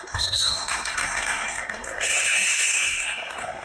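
Gymnasium scoreboard horn sounding once, a steady buzz lasting about a second, starting a little past two seconds in, over crowd voices and court noise.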